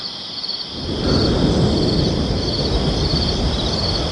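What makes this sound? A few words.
cricket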